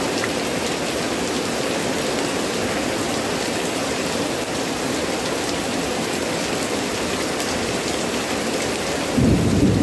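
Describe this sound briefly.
Heavy tropical rain falling steadily.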